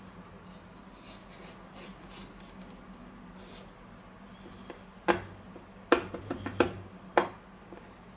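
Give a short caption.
Kitchen knife cutting a red bell pepper on a wooden cutting board: soft cutting and a few small clicks.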